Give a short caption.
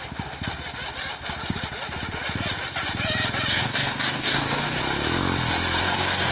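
Electric RC truck hydroplaning across a pond: its brushless motor running flat out with the hiss of water spray, growing steadily louder as it comes closer.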